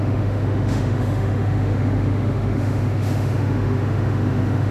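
Diesel engine of a standing passenger train idling: a steady low drone with a hum, unchanging throughout.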